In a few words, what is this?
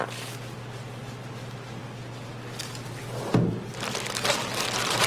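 plastic wrap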